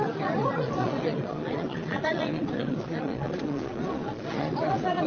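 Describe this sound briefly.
Many people talking at once in a large hall: steady overlapping chatter with no single voice standing out.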